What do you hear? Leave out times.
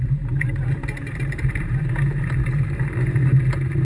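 A Formula Student race car's engine running steadily at low revs.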